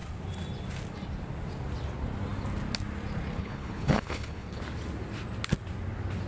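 Moringa branches being pulled and snapped off by hand, with a few sharp snaps and leaf rustling, the loudest snap about three and a half seconds in, over a steady low rumble of wind on the microphone.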